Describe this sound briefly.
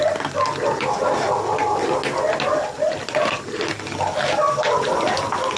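A group of cats crunching dry kibble from a shared bowl: many quick, irregular crunches and clicks overlapping one another.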